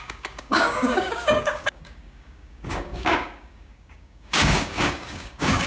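Cardboard packaging being handled and tossed: a quick run of clicks, rustling, and about two-thirds of the way in a loud thud with a burst of noise.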